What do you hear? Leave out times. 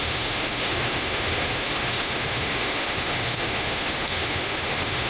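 Shower running: a steady hiss of water spray falling on hibiscus leaves, with a few sharper drop splats here and there.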